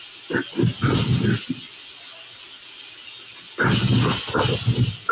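Pen strokes on the paper of a spiral sketchbook, in two short flurries of quick strokes about half a second in and about four seconds in, heard faintly.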